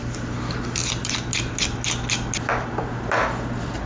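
Resin fountain pen being unscrewed by hand, its barrel twisting off the section: a run of small dry clicks and ticks, with one louder click a little after three seconds in.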